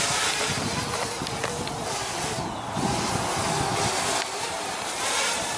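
Quadcopter drone flying overhead, its propellers giving a faint steady whir under a hiss of wind on the microphone.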